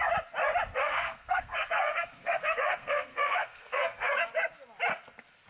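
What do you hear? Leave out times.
Several hunting dogs barking and yelping nonstop and overlapping: a pack baying a wild boar it has brought to a stand.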